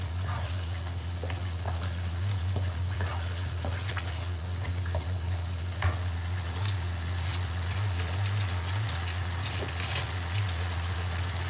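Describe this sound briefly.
Chili paste sizzling in a wok over a gas flame.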